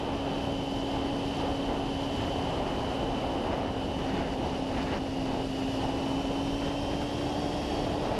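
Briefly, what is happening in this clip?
Honda CB600F Hornet's inline-four engine running at a steady road speed, with heavy wind rush on the bike-mounted camera microphone. The engine note drifts slowly.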